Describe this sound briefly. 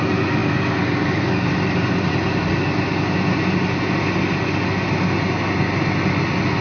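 River water-pumping machine running steadily, a loud, even mechanical drone.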